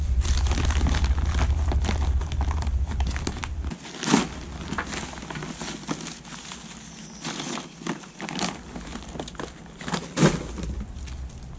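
Plastic stretch wrap, packing paper and bubble wrap crinkling and rustling as they are pulled off exhaust pipes, with a few sharper crackles. A low rumble runs underneath and stops about three and a half seconds in.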